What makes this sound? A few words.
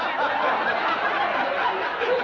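laughter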